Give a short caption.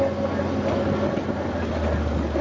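Small diesel switcher locomotive's engine running with a steady low drone, heard from its front deck.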